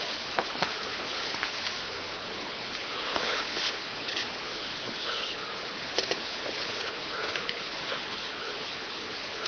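Two cats play-fighting on a fluffy blanket: soft scuffling and rustling of paws and fur, with a few sharp clicks in the first couple of seconds, over a steady hiss.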